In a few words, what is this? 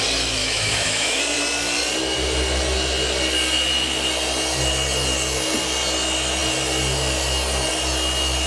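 paint polisher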